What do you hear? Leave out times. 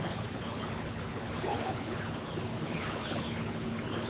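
Lakeshore ambience: small waves lapping and wind, under the steady low hum of a distant boat engine.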